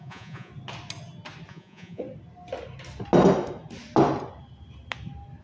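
Ceramic bowl and chopsticks clinking as the bowl is handled and set down: light clicks, then two sharp ringing knocks about half a second apart, and one last small click.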